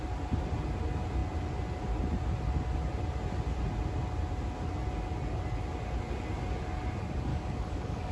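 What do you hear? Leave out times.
Tokyo Monorail train pulling out of the station over a steady low running rumble.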